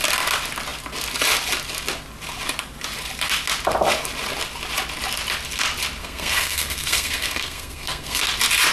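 Packaging wrap being pulled apart, torn and crumpled by hand, crinkling in irregular spurts that are loudest about one and a half seconds in and near the end.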